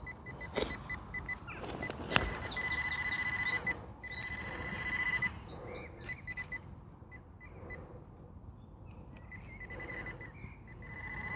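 Handheld metal-detecting pinpointer probe beeping as it is worked through a plug of soil. Spaced high beeps quicken into a near-continuous tone for a few seconds, then drop back to slower beeps as the probe closes on a metal target in the soil.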